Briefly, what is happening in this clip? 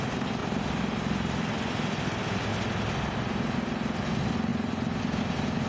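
Drum wood chipper and a tracked excavator running together: steady mechanical noise with a low engine note that shifts in level a few times.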